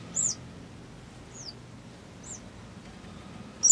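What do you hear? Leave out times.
Caged male sunbird singing.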